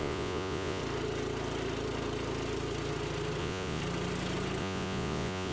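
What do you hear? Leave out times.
8 hp Briggs and Stratton single-cylinder engine of a chipper shredder running steadily after a carburetor cleaning.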